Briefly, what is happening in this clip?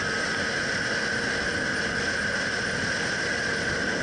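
Motorcycle riding at speed, heard from the bike.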